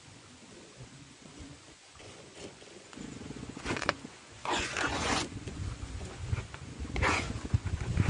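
Kithul palm flower bud's sheath being handled and pulled by hand: several short scraping, tearing rustles from about three and a half seconds in, over a low rumble of handling on the microphone.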